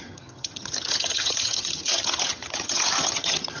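Foil wrapper of a Panini Contenders football card pack crinkling and tearing as it is ripped open by hand, starting under a second in and going on in a rapid crackle.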